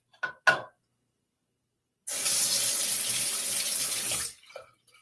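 Bathroom sink tap running for about two seconds, then shut off, after two short knocks about half a second in.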